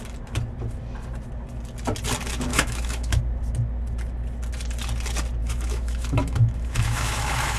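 Foil trading-card pack wrappers crinkling and cards being handled, with scattered sharp clicks and flicks, and a louder rustle about a second long about six and a half seconds in, over a steady low hum.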